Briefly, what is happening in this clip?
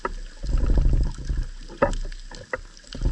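Underwater ambience heard through a submerged camera.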